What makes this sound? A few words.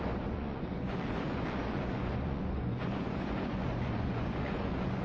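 gunfire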